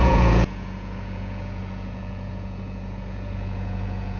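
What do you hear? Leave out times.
JCB 3DX backhoe loader's diesel engine running loud and steady, rising briefly.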